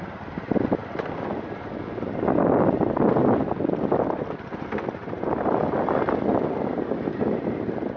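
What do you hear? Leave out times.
Wind buffeting the microphone of a phone carried on a moving motorcycle on a rough dirt road, with the bike's engine running underneath. The rushing swells into louder gusts several times, and there are a few sharp knocks.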